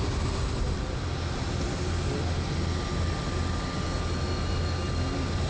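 J-AIR Embraer regional jet running on the apron while hooked to a pushback tug: a steady rumble under a thin, high, constant whine.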